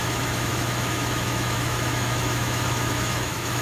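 Vacuum pump of a neon processing plant running with a steady hum, pumping a neon flush back out of a freshly processed glass tube.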